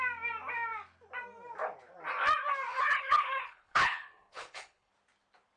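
Kai Ken dog vocalising in a run of high, wavering whining howls, its affectionate 'talking', for about three and a half seconds, then two short sharp sounds about a second apart.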